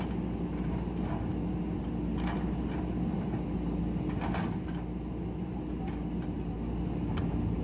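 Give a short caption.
JCB 3DX backhoe loader's diesel engine running at a steady pitch while the backhoe arm digs. Scattered sharp knocks and clanks come from the bucket working against the old bridge's concrete and the earth.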